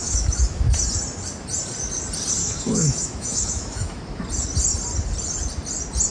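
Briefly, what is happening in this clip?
A flock of lorikeets (burung nuri) calling from a flowering tree: a dense, unbroken stream of high-pitched chirps and twitters.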